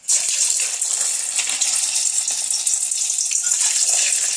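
Peeled hard-boiled eggs dropped into oil heated until it smokes, setting off a loud, steady sizzle that starts suddenly about a quarter second in.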